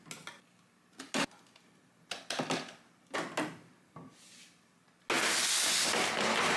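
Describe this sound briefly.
Cordless stick vacuum with a bedding brush running over a comforter.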